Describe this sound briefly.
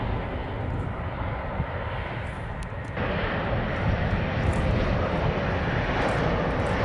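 Jet airliner engines running with a heavy, steady roar and low rumble.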